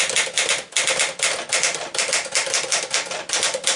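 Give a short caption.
1956 Smith-Corona Clipper manual portable typewriter being typed on briskly: rapid clacking of the keys and typebars striking the paper. The typing stops in a few short pauses.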